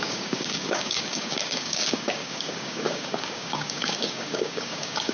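A rabbit nibbling and chewing a fresh spinach leaf: quiet, irregular crisp crunches and clicks, with a louder cluster about one and a half seconds in.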